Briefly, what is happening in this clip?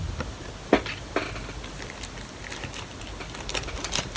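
Pokémon trading cards handled between the fingers: faint, scattered clicks and light rustles of card stock being flipped and slid.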